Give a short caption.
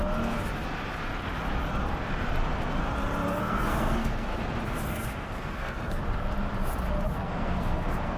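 Ram TRX's supercharged 6.2-litre Hemi V8 revving up and easing off again and again as the truck accelerates and slows on a dirt rallycross course, over steady tyre and gravel noise with occasional clicks.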